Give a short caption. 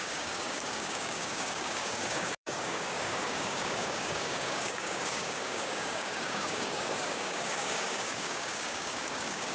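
Steady rain-like hiss of water splashing as a dense school of mullet runs through the shallows at the surface.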